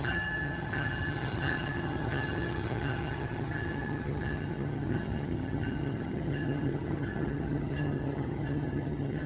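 Amtrak passenger train pulling out at low speed: a Siemens Charger diesel locomotive goes by, then Superliner bi-level cars roll past with a steady rumble of wheels on rail. A bell rings about every 0.7 seconds and grows fainter as the locomotive moves away.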